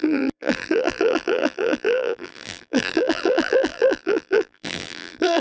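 A person crying: a run of short, pitched sobs, several a second, broken by sharp gasping breaths, then a long held wail that begins near the end.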